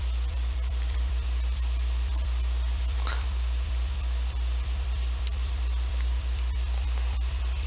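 Steady low hum with faint scratching and light ticks of a stylus on a drawing tablet, and one brief louder rustle about three seconds in.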